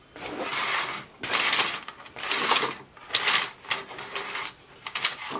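Curtain being pulled open along its rail in about six short tugs, the runners sliding and rasping on the track.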